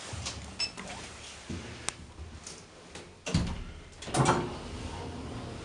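KONE elevator car doors: a few light clicks, then the doors sliding shut with a thud about four seconds in, followed by a steady low hum.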